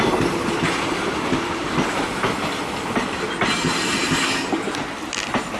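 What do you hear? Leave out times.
Passenger coaches of an express train rolling past at speed, wheels clacking irregularly over rail joints over a steady rumble.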